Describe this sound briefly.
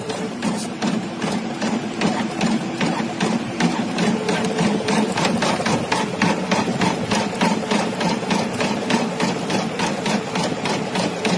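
Brother V3 embroidery machine stitching.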